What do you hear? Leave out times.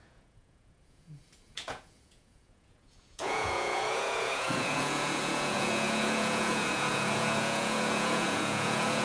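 JML Swivel Sweeper G2 cordless battery sweeper running, its motor and four spinning brushes making a steady whirr with a high, slightly wavering whine.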